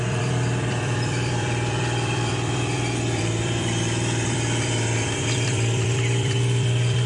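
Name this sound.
tracked vehicle engine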